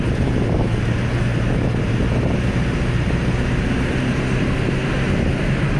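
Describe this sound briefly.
Safari vehicle's engine running with a steady low hum, with wind rushing over the microphone as the vehicle moves.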